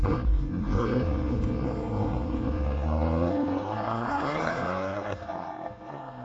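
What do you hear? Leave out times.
Mazdaspeed 3's turbocharged 2.3-litre four-cylinder through a catted downpipe and a non-resonated Magnaflow cat-back exhaust, revving and accelerating, its pitch rising and falling again and again.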